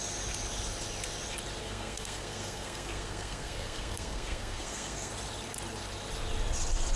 Poznan, Mateckiego street, kitchen - kitchen series: pot on a stove
a few drops of water got under a pot, exploding and sizzling as temperature was rising. later you get to hear the most unusual sounds of the heated meal.
Poznań, Poland, August 2013